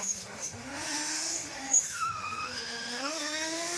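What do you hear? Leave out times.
Nissan R32 Skyline doing a burnout: the engine is held high in the revs, its pitch swinging up and down, while the rear tyres spin and squeal on the pad.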